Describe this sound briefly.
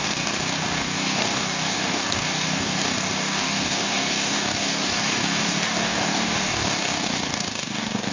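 Tecumseh HM100 single-cylinder four-stroke engine, freshly rebuilt, running on its first test run.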